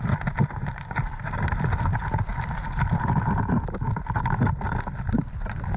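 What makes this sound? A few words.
underwater water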